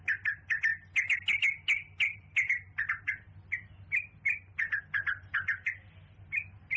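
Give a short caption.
Yellow-vented bulbul calling.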